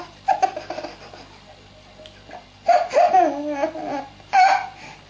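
Laughter with high-pitched voiced sounds: a giggling run fades out at the start, then three drawn-out, gliding vocal sounds come about two and a half seconds in and near the end.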